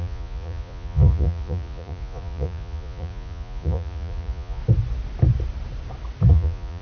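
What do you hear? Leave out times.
Water lapping against a kayak's hull, with irregular low thuds and knocks, over a steady low rumble.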